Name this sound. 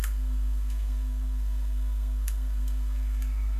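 keyboard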